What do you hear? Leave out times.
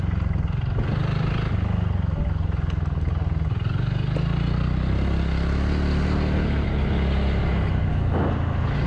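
Engine of a small motor vehicle running steadily under way, its pitch rising and falling a little with speed, over continuous road and wind noise.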